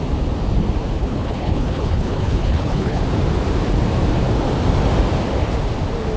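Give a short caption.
Ocean surf breaking and washing in, with wind on the microphone adding a steady low rumble.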